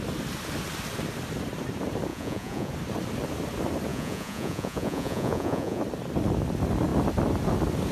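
Small waves breaking and surf washing in shallow sea water, mixed with wind buffeting the microphone; louder from about six seconds in.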